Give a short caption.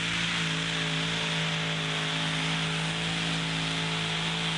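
Heavy Modified pulling tractor's multiple engines with open stack exhausts, held at a steady high rev under full load during a pull.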